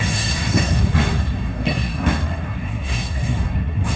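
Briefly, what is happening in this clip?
Freight train cars rolling past: a steady low rumble of wheels on rail.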